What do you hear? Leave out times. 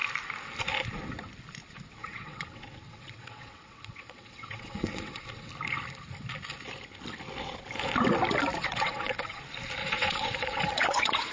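Seawater sloshing and gurgling over a camera in its waterproof housing as it dips under the surface and comes back up, muffled underwater.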